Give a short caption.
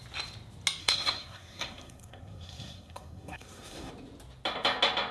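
Steel tools and bearing parts clinking, knocking and scraping as a bearing separator is fitted around a wheel bearing half on a hub spindle and worked to pull it off.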